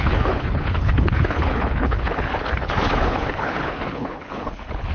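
Rumble and rattle of an enduro mountain bike descending a rough, snowy, muddy trail, with wind buffeting the helmet-mounted camera's microphone. The noise eases briefly near the end.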